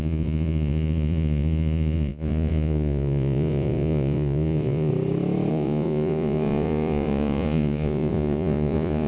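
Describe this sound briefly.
Kawasaki Ninja 650R's parallel-twin engine through a Two Brothers slip-on exhaust. The revs fall as the bike slows and settle to a steady idle.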